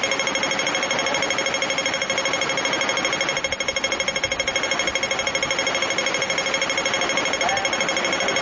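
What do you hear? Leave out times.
Hong Kong pedestrian crossing signal's audible tick beeping rapidly.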